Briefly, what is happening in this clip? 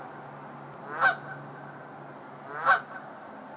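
Canada goose honking from a rooftop.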